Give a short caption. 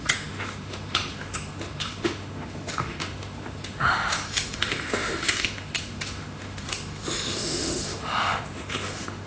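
Close-miked eating: a person biting and chewing gooseneck barnacles, with many small wet clicks and smacks and a few longer noisy stretches of sucking.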